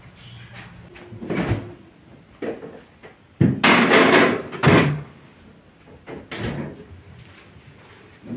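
A refrigerator door is opened and shut while a glass baking dish is set on a shelf inside: a few separate knocks and rattles, the loudest about five seconds in.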